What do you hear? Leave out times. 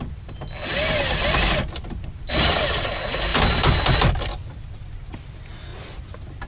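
DeWalt cordless impact driver running dash mounting bolts in, in four short bursts of motor whine. Small clicks of handling fall between the bursts.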